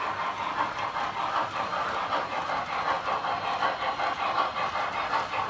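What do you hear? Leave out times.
Standard Gauge tinplate toy trains running on metal track: a steady dense metallic clatter and rattle of wheels and cars.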